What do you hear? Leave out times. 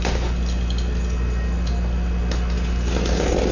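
Box cutter slicing the tape seam of a cardboard case.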